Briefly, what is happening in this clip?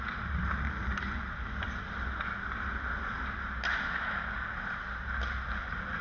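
Ice hockey play on an indoor rink.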